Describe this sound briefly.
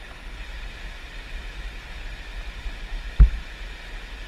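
Mountain stream rushing steadily over rocks.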